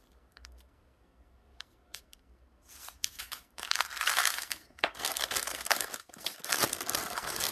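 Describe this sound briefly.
Plastic packaging and bubble wrap crinkling as they are handled and unwrapped.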